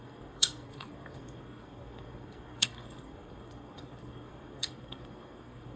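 A person chewing with the mouth close to the microphone, making sharp wet lip-smacking clicks about every two seconds, the first the loudest, over a faint steady hum.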